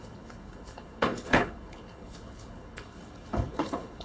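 Knocks and clatter of tableware being handled: two sharp knocks a little over a second in, then a short run of lighter clatter near the end.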